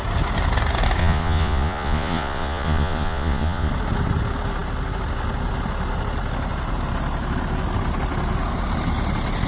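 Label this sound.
diesel engine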